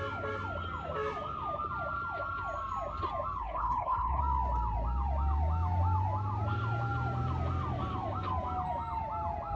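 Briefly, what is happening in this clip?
Several emergency sirens from responding fire-and-rescue vehicles sound together: a fast repeating yelp overlapped by slower wails that rise, hold high and glide down. Underneath runs the low drone of a vehicle engine, rising and falling in pitch as it drives.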